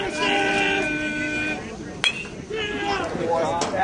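Voices on the field calling out, one long drawn-out shout near the start, then a single sharp crack of a metal baseball bat hitting the pitch about two seconds in, followed by more shouting.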